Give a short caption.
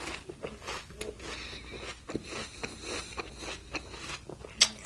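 Close-miked chewing of raw fruit and vegetables: a steady run of crisp, wet crunching.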